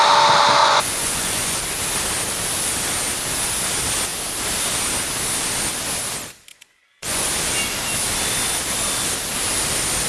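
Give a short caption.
Electric angle grinder sharpening the cutters of a chainsaw chain.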